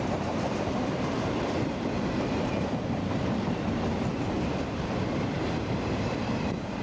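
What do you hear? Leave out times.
Union Pacific freight train's autorack cars rolling past close by: a steady rumble of steel wheels on the rails with faint clicks.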